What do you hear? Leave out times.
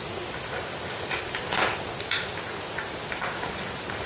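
A cat eating wet food chunks from a bowl: faint, irregular chewing clicks and smacks.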